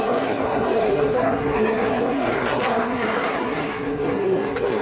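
NASCAR Xfinity stock car's V8 engine running past on the speedway, a steady droning note with several tones held at a fairly even pitch.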